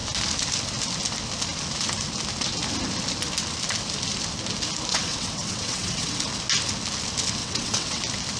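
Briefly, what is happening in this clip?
An ATV burning in an open shed.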